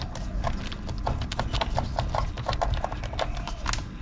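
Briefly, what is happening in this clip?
Small screwdriver and fingers clicking and tapping against the plastic case of a Corsair K95 mechanical keyboard while its case screws are undone: irregular light clicks.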